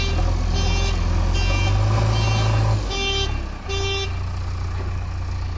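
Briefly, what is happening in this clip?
JCB 3DX backhoe loader's diesel engine working hard as the front loader bucket digs into and lifts a load of sand.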